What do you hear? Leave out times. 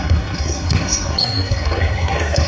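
A basketball bouncing on a hardwood gym floor as it is dribbled, with indistinct voices of players and spectators carrying through the gym.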